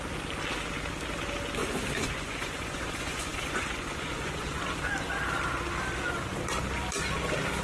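Water mimosa greens sizzling as they are stir-fried in a hot steel wok. Near the end, two sharp clanks close together, the metal spatula striking the wok.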